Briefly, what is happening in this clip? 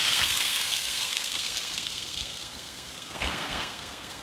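Storm waves crashing against a railway sea wall, with spray falling on the platform like heavy rain.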